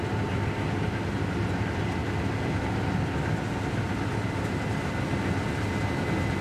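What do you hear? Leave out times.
Case IH combine harvesting edible beans, running steadily: a loud engine and machine drone heard outside as it passes.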